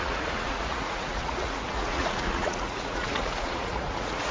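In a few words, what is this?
waves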